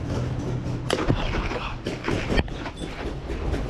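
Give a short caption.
Paintball markers firing as a round starts.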